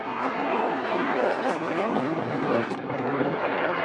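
Military fighter jet flying past overhead: loud, steady rushing jet engine noise with a crackle in it. The high hiss drops away about three seconds in as the jet flies off.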